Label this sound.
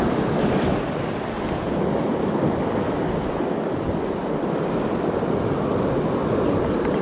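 ocean waves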